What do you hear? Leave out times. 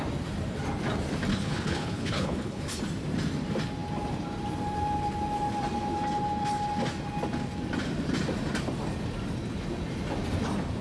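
Freight train of bulkhead flatcars rolling past at close range: a steady rumble with wheels clicking over the rail joints.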